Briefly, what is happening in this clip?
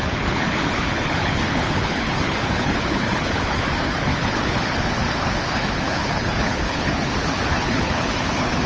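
Kivach waterfall: white-water rapids rushing over dark rock in a steady, even rush.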